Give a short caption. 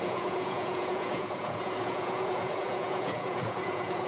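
A rail-mounted golf cart running along the track, its wheels rumbling steadily on the rails with occasional clicks.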